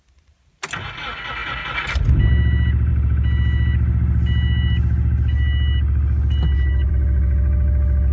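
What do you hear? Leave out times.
A 2002 Subaru Impreza 2.5 TS's 2.5-litre flat-four is cold-started at 8 °F.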